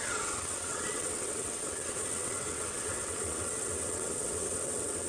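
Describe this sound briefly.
Whistlers, very-low-frequency radio waves picked up by the Polar spacecraft's Plasma Wave Instrument wideband receiver and played back as sound.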